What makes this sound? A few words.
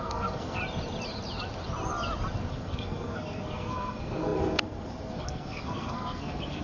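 waterfowl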